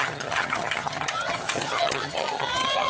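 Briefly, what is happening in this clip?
Many young children's voices shouting and chattering over one another.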